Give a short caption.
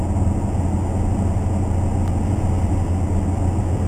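Steady low drone of a car at highway speed, engine and tyre road noise heard from inside the cabin.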